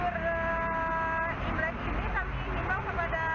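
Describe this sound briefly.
A woman speaking, with a steady low rumble of road traffic underneath.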